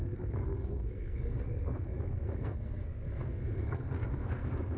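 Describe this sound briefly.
Steady, loud low rumble of wind buffeting a camera microphone during a mountain bike ride, with scattered clicks and rattles from the bike on rough ground.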